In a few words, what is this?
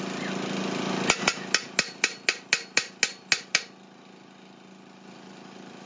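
hammer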